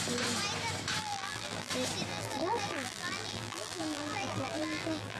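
Young children shouting and calling to each other while playing football, with several short rushes of noise among the voices.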